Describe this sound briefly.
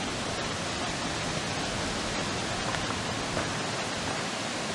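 Steady rush of fast-flowing water, like river rapids, unbroken and even throughout.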